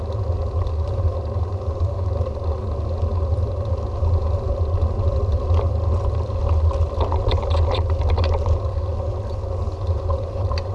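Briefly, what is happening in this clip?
Steady low rumble of riding a bicycle along a road.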